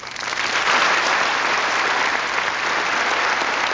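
Audience applause, swelling up within the first half second and then holding steady.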